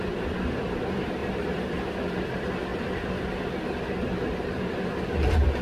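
Steady low background hum of the room, like a fan or appliance running, with a single dull low thump about five and a half seconds in.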